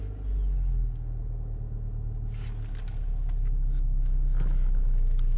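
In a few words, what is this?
car engine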